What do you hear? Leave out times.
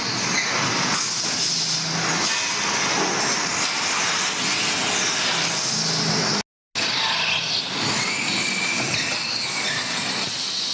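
Factory machine noise from vertical drilling machines working small brass pipe fittings: a steady mechanical din with a low motor hum that comes and goes.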